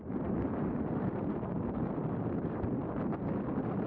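Steady wind buffeting the microphone, mixed with road noise, as the camera is carried along a highway in a moving vehicle.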